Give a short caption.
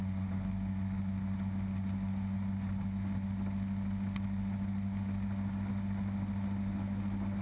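Mercury Racing 250XS 3.0-litre two-stroke V6 outboard running at a steady speed under way, heard from on board the boat.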